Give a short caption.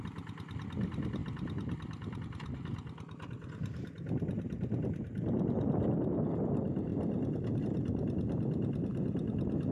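Kubota RD85 single-cylinder diesel engine on a two-wheel hand tractor running steadily.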